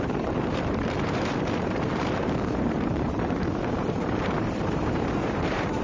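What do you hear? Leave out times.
Motorcycles running along a road at speed, engine noise mixed with wind rushing over the microphone.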